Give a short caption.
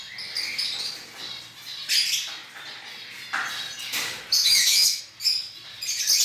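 A flock of small cage birds chirping and chattering continuously, with short squawks and occasional sharp clicks.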